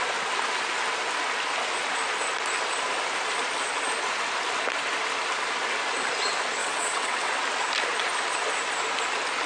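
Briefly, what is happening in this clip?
Small woodland stream trickling and splashing over rocks, a steady rush of water.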